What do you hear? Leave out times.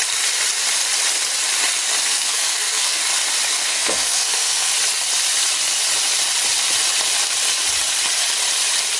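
Pork slices sizzling steadily on a round, slotted Korean barbecue grill plate, with a few sharp clicks from the metal tongs turning the meat.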